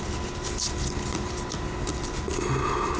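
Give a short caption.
Glossy trading cards handled by hand: soft sliding and a few light clicks as cards are flicked through and set down.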